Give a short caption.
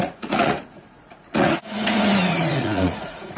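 Countertop food processor chopping peppers and garlic.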